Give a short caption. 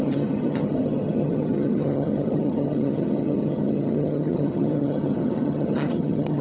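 Gas burner of a home-made metal-melting furnace running with a steady rushing roar. A few light metal clicks and clinks from the skimming and stirring tool sound over it.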